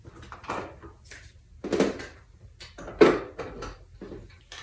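Grooming tools being handled on a grooming table: a handful of short knocks and clatters at irregular intervals, with no clipper running yet.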